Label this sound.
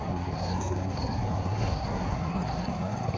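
cricket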